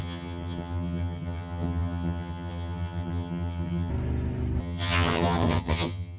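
Car engine idling with a steady hum and a few faint crackles. About five seconds in it cuts off abruptly and a loud crackling, rustling noise takes over for about a second and a half, then drops away.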